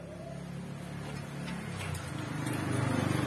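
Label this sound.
wrench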